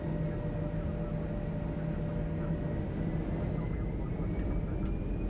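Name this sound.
jet engine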